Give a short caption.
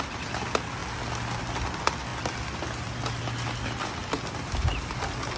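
Spring rain falling on a wooden deck and patio furniture: a steady patter with scattered individual drops tapping, and a few low thumps.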